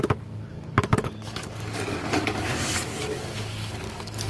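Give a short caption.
A basketball bounced low and quickly on asphalt in irregular runs of sharp bounces.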